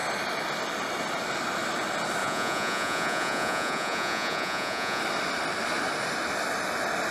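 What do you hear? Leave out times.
MAPP gas torch burning steadily with a faint high whistle as it heats a heavy battery-cable lug for soldering.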